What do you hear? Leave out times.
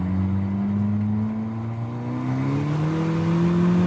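Turbocharged four-cylinder of a 1989 Ford Probe GT, heard from inside the cabin, accelerating hard through the gears.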